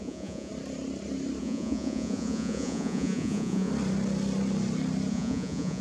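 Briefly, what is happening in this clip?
Engine of a passing motor vehicle.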